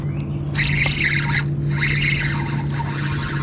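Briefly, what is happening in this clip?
A fishing reel being cranked with a fluttering whir as a hooked bass is reeled in on a bent rod.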